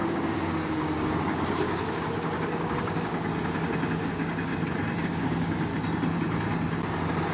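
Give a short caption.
Diesel engine of heavy earthmoving machinery running steadily at work, its pitch wavering up and down a little, with stretches of rapid clattering.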